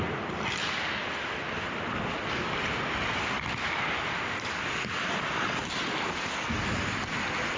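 Ice hockey play: a steady scraping hiss of skate blades on the ice, with a few sharp clicks and cracks of sticks striking the puck or each other.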